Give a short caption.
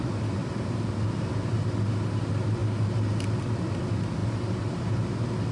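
Steady, loud low hum of running machinery in an industrial space.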